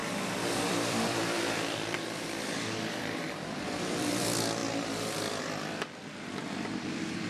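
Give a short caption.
A pack of caged champ karts racing, several small engines overlapping and rising and falling in pitch as they accelerate, back off for the turns and pass by.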